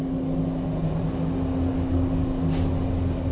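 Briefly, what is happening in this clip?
Elevator car travelling with its doors shut.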